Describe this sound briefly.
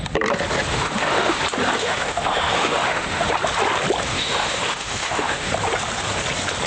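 Water splashing and sloshing as a PVC-pipe eel trap is handled in shallow marsh water beside a bucket of eels, with a few abrupt breaks.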